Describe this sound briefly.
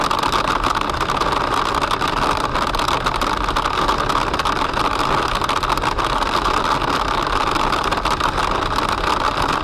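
Hail and heavy rain drumming on a car's roof and windscreen, heard from inside the cabin as a loud, dense, unbroken patter of small hits over the car's road noise.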